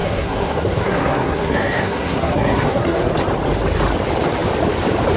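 Large steel barge moving past close by, with water rushing and churning along its hull in the fast current below the sluice gate and a low, steady engine rumble underneath.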